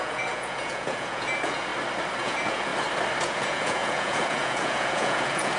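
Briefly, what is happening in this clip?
Metra commuter train passing close by.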